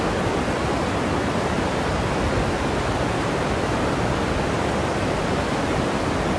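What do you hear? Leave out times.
Steady rushing of a shallow river running over rocks.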